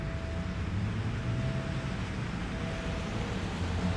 I often pass near railroad tracks and I regret not having my recorder with me, but this time, I did. There is a sense of expectative given by the sound signal of the barrier. The train is just two carriages long, so there isn't much rhythmic track noise, but...finally got it :) Recorded with Superlux S502 Stereo ORTF mic and a Zoom F8 recorder.